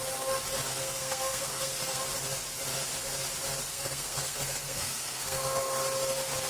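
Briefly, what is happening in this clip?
CNC milling machine end mill cutting a circular pocket into a metal plate by circular interpolation: a steady high-pitched cutting whine over a hiss.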